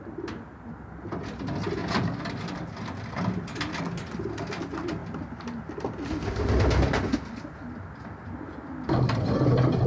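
Racing pigeons cooing, several birds at once, with scattered light clicks and knocks. The cooing gets louder about eight and a half seconds in.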